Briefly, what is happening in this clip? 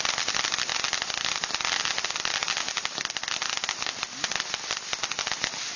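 Ground firework fountain spraying with a steady rushing hiss, thick with dense crackling pops.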